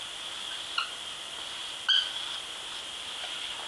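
Dry-erase marker squeaking on a whiteboard as a stroke is drawn: two short squeaks about a second apart, the second one louder.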